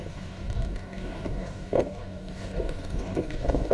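Low rumbling handling and wind noise on a moving action camera's microphone, with a sharp knock about halfway through and a louder one at the end.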